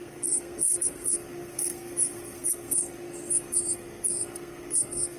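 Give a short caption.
Northern cardinal nestlings begging at the nest.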